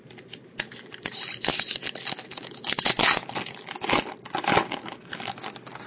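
A foil trading-card pack wrapper torn open and crinkled in the hands: a run of crackling rustles and sharp tearing snaps that starts about half a second in and stops shortly before the end.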